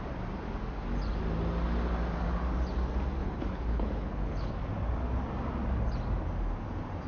Berlin: Vermessungspunkt Friedelstraße / Maybachufer - Klangvermessung Kreuzkölln ::: 15.04.2011 ::: 11:51